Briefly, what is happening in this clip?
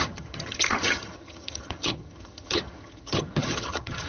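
Thick slime with clay mixed in, squished, stretched and folded by hand, giving sticky crackles and sharp clicks in clusters.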